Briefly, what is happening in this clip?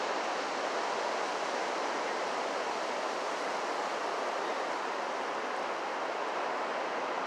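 Ocean surf breaking along a beach, heard as a steady, even hiss.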